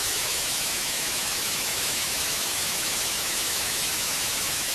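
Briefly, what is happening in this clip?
Television static from a no-signal channel: a steady, even hiss that is strongest in the treble.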